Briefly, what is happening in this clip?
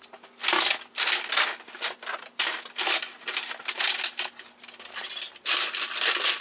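Metal parts and tools clinking and clattering as they are shifted about in plastic milk crates and on a hand truck, a rapid run of sharp clinks and knocks.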